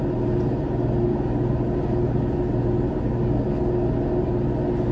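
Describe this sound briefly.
Steady low hum of a running kitchen appliance, with a constant higher tone over it.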